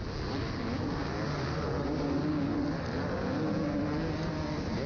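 250-class motocross bike engine racing, its pitch rising and falling as the throttle opens and closes and the gears change, heard loud and close from on the bike.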